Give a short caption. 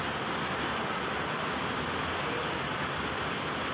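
Steady, even rushing roar of a busy bus terminal under an overpass, with bus engines and traffic blended into one continuous noise.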